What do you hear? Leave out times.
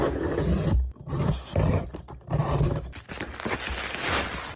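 Plastic bubble wrap being handled and unwrapped by hand: irregular bursts of crinkling and rustling.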